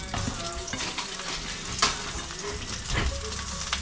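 Seafood frying in butter in a frying pan: a steady sizzle, with a few sharp clicks and scrapes of a utensil against the pan.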